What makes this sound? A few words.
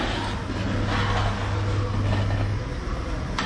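ladle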